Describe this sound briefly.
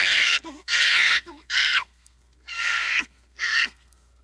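Monkey calls: a run of short, loud, hoot-like cries in quick succession, a short pause.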